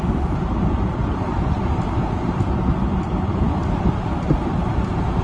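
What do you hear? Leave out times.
Steady road noise of a car driving along, heard from inside the car.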